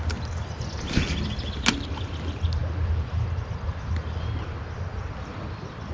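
Casting with a fishing rod: a short swish about half a second in, then a single sharp click. Birds chirp faintly in the background.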